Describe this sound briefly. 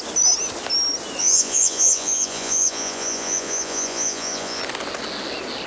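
Mountain stream rushing steadily.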